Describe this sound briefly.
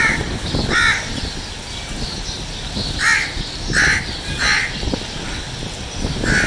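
House crows cawing.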